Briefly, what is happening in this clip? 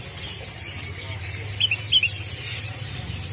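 Many caged small songbirds chirping together in a dense chorus of short high calls.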